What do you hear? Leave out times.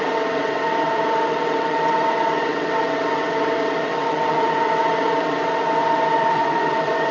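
Single-jet vertical-axis Pelton turbine with its directly coupled permanent-magnet generator running steadily under water pressure. A constant whine of several steady tones sits over an even rushing noise.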